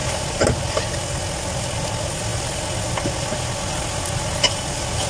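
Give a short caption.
A wooden spoon stirs sautéing cabbage and carrot strips in a metal pot.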